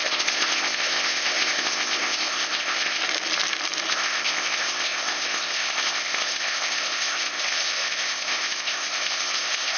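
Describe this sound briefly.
Chopped eggplant, tomato and potato frying in a nonstick frying pan, a steady crackling sizzle.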